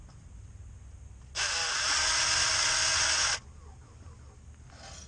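Power drill driving a socket runs in one steady burst of about two seconds, starting about one and a half seconds in and stopping abruptly, spinning out an already-loosened bolt.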